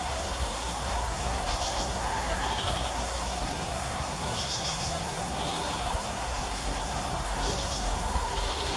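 A small bird calling three times, about every three seconds: each call is a short high note followed by a slightly lower, rattly trill. Underneath is a steady background hum and rumble.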